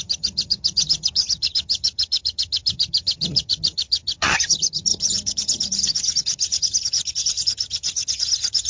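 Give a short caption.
Naked, newly hatched nestlings begging for food.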